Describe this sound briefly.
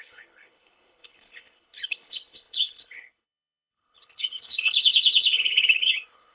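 Rufous-browed wren singing: four bursts of rapid, tumbling high notes.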